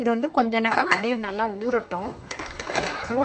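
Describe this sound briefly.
Metal stove burner grates and burner plates clinking and grinding against each other as they are stirred and handled by hand in a plastic basin of soapy water. Two long stretches of wavering squeals from metal rubbing on metal make up the loudest part.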